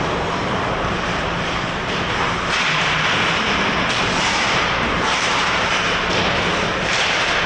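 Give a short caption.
Ice hockey play close to the goal: skate blades scraping and cutting the ice, with sticks and puck knocking, over steady rink noise.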